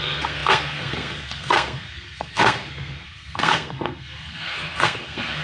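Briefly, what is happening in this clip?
Kitchen knife chopping spring onions on a plastic cutting board.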